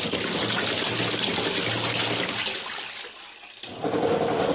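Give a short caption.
Washing machine agitating a tub of soapy water and clothes: a steady motor hum under water churning and sloshing.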